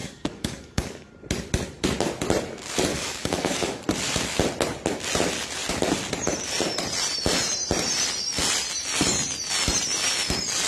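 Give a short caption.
A consumer multi-shot fireworks cake firing in rapid succession, with a steady stream of popping and crackling shots.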